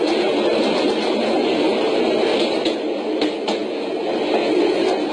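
Moving train running on the rails: a steady, loud travelling noise with a few faint clicks partway through.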